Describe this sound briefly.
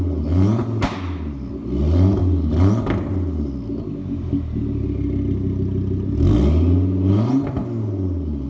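Ford Focus ST's turbocharged five-cylinder engine revved through an aftermarket cat-back exhaust with a vacuum-operated valve.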